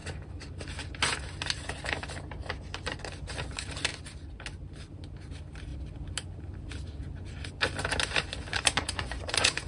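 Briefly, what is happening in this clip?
Origami paper rustling and crinkling as it is folded and creased by hand.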